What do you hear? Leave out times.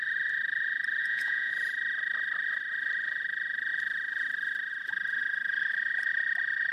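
A chorus of toads trilling: several long, steady trills overlap at slightly different pitches, one dropping out and another taking over now and then. Males call like this in spring to draw females to the breeding water.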